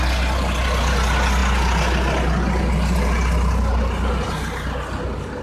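Steady low rumble over background noise, easing off about four seconds in.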